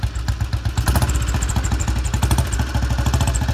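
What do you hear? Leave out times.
A Royal Enfield Bullet Standard 350's single-cylinder four-stroke engine is kick-started with a few kicks.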